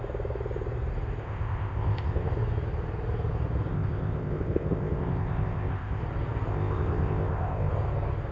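Steady low background rumble with a slight flutter, holding level throughout.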